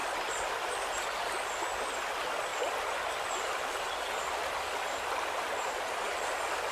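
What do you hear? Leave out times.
Steady rush of flowing water like a stream.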